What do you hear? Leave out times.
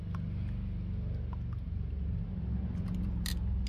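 Utensil clicking and clinking against a stainless steel saucepan and a metal tray as pieces of barbecue chicken are dipped in sauce, a dozen or so sharp taps.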